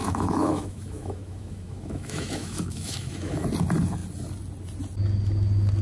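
Red silicone spatula folding thick, wet batter in a glass bowl: several wet scraping strokes. About five seconds in a steady low hum takes over.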